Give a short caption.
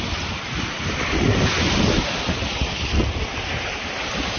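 Wind buffeting the microphone in gusts, with choppy lake waves washing in and breaking on a rocky shore.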